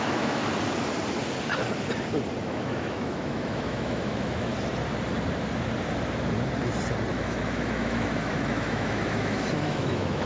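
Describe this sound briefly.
Fast, rocky mountain river rushing over its rapids: a steady, even rush of white water.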